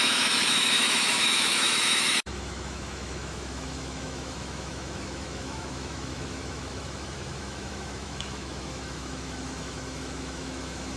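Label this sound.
diesel engine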